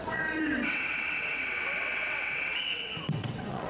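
Gymnasium scoreboard buzzer sounding one steady tone for about two seconds, starting about a second in, over voices from the crowd, signalling the end of a wrestling period. A single sharp thump follows just after it stops.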